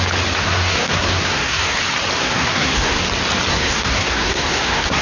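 Steady rain falling through woodland, with scattered individual drops ticking.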